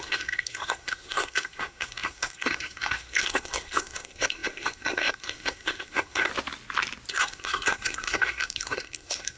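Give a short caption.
Close-miked chewing and biting of raw beef skirt meat: a steady stream of quick, wet mouth clicks and crunches.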